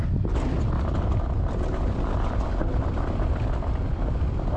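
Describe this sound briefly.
Mountain bike descending a dirt forest trail: a steady rumble of wind on the microphone over tyre noise on dirt and roots, with frequent clicks and rattles from the bike over bumps.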